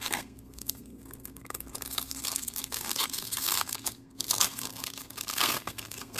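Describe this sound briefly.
Foil wrapper of a Topps Chrome trading card pack being torn open and crinkled by hand.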